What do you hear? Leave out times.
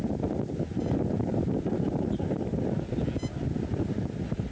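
Wind buffeting a camcorder microphone on a ship's open deck, a dense, uneven low rumble.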